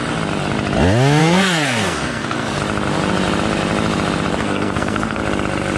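Two-stroke chainsaw idling, revved up and back down once about half a second in, then running at a steady idle.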